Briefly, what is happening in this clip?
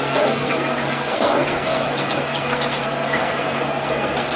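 Automatic can-labelling machine running: its conveyor and rotary collecting table give a steady mechanical hum.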